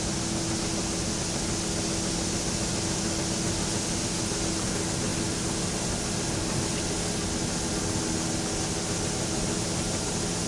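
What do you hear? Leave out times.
Old John Deere combine's engine and machinery running steadily.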